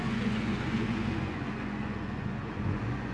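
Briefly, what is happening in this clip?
A car pulling slowly into a sandy yard and coming to a stop, its engine running steadily with tyre noise on the ground.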